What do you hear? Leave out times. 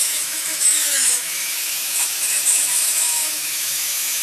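Angle grinder cutting through the metal hog rings that clamp seat upholstery to a steel seat frame. It starts suddenly and runs throughout with a loud hiss, its pitch sagging and recovering again and again as the disc bites and lets go.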